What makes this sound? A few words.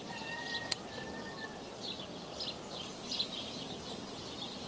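birds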